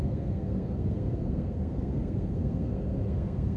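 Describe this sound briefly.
Steady jet airliner cabin noise: an even rumble of the engines and airflow, with a faint steady hum running through it.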